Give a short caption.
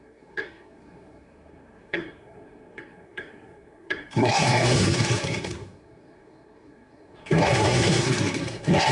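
Motor-driven sewing machine stitching a seam in three runs.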